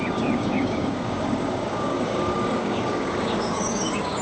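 Diesel engine of a MAN concrete mixer truck running steadily as the truck moves slowly along the street, with short bird chirps over it.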